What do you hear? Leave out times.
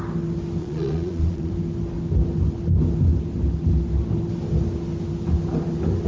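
Muffled low thumps and knocks at irregular intervals.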